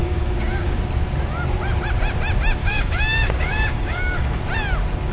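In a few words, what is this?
bird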